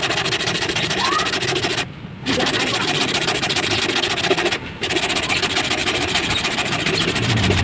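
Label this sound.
sandpaper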